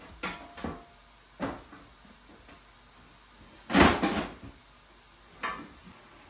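A few light knocks and clunks of kitchen handling, then a crock pot is dropped and lands with a loud clatter about four seconds in.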